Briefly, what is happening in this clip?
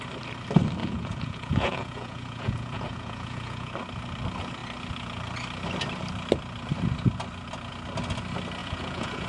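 Suzuki Samurai's 1.9 ALH TDI four-cylinder turbo-diesel crawling over rocks at low revs.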